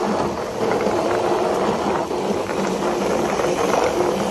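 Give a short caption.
Plastic toy trucks rolling in a line over wet concrete: a steady rattle and hiss of small plastic wheels on the rough, wet ground.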